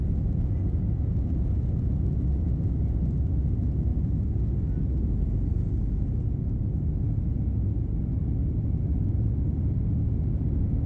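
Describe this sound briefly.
Jet airliner on its takeoff roll and liftoff, heard from inside the cabin: a steady loud rumble of the engines at takeoff power and the wheels on the runway.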